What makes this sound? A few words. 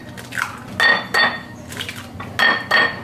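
bowl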